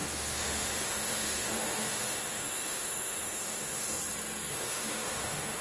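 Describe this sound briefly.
Kärcher K3 electric pressure washer running with its fixed high-pressure power lance: the motor and pump hum steadily under the hiss of the jet blasting dirt off the paving.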